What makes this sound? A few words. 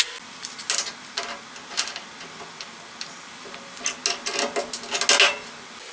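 drill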